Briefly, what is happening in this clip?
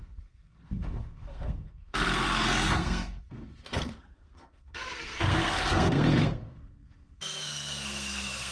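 Handheld power tool working wood in several bursts.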